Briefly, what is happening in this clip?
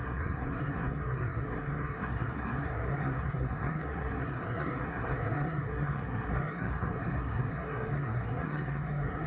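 ICP Bingo ultralight's engine and propeller droning steadily in cruise flight, heard loud from inside the cockpit.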